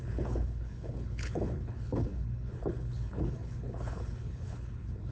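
Short, scattered calls from people's voices over a steady low hum of the hall.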